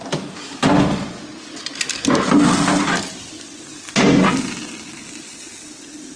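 Kitchen sounds: several sharp knocks and a run of small clatters from cookware being handled, with a steady sizzling hiss in the second half.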